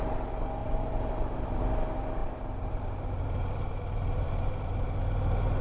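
Harley-Davidson Ultra Limited V-twin engine running steadily, a deep low rumble with a fainter steady tone that fades out about two and a half seconds in.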